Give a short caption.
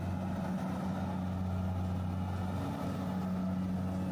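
Rice combine harvester's diesel engine running with a steady, even low hum over a rushing mechanical noise.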